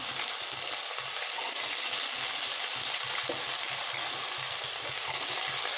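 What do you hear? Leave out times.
Chopped onions frying in hot oil with cumin seeds in a kadai: a steady sizzle, with scattered scrapes and taps of a wooden spatula stirring them.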